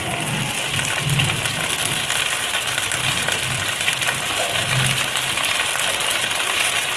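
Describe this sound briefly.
Cut okra sizzling in hot oil in a kadhai on a medium flame, lightly frying.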